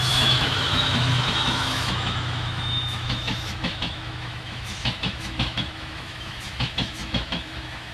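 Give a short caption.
The Seven Stars in Kyushu cruise train passing close by, hauled by a DF200-7000 diesel-electric locomotive.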